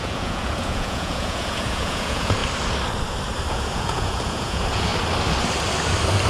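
Water pouring over a salmon hatchery's concrete weir into a creek: a steady rushing noise that grows louder, with wind buffeting the microphone.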